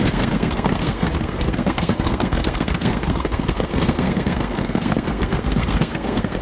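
Fireworks display with many shells bursting at once: a dense, continuous run of rapid crackling and popping.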